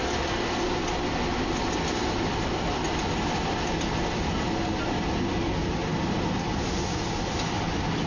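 Diesel railcar of the Chemins de Fer de Provence running along metre-gauge track, heard from the driver's cab: a steady rumble of engine and wheels with occasional faint clicks.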